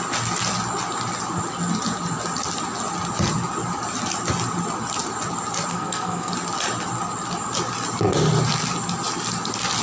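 Scissors snipping through a plastic courier mailer bag, with light crinkling and ticks of the plastic being handled. About seven and a half seconds in there is a single loud knock.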